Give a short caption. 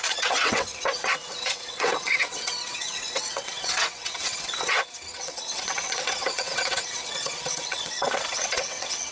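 Hand tools clicking, scraping and clinking on a steel motorcycle swingarm as a pick and needle-nose pliers work at a clip on a rod end. The clicks come at uneven intervals.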